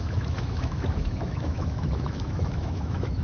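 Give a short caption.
Wind rumbling on the microphone over small waves lapping and splashing against a boat's hull, with a few faint light ticks.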